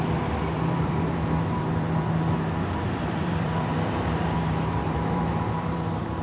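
City street traffic noise: a steady hum of car engines and tyres from passing vehicles.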